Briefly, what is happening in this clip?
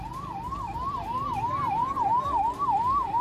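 Ambulance siren yelping.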